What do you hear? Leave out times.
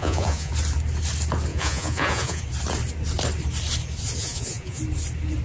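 Pressed baking soda being crushed and crumbled between fingers: a dense run of dry, irregular crunches and crackles, with a few sharper snaps standing out.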